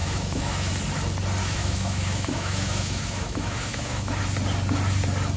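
Wet sponge head of a Grill Rescue brush scrubbed back and forth on a hot grill grate over charcoal, the water flashing to steam with a steady hiss and sizzle, over a low steady hum.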